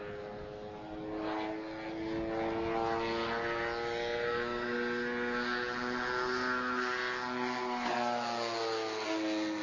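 A twin-engined RC model aeroplane's two propeller engines drone steadily in a fly-by, growing louder about a second in. Their pitch drops as the plane passes, about three-quarters of the way through, and the sound eases near the end.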